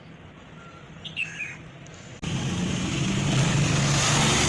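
A bird chirps briefly against a low background. About halfway through, a loud engine sound sets in abruptly and runs on: a steady low hum with a hiss over it.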